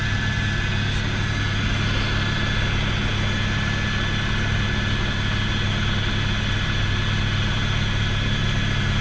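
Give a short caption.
Helicopter engine and rotor noise heard inside the cabin in flight: a steady low drone with a constant high whine over it.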